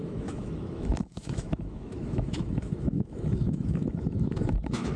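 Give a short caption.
BMX bike rolling over pavement: a steady tyre rumble, broken by sharp knocks and clatter as the bike hits and lands on obstacles.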